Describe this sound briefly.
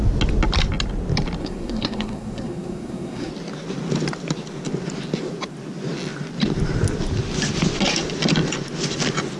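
Cross-country skis and ski poles on packed snow: an irregular run of sharp crunches and clicks as the poles are planted and the skis slide and scrape.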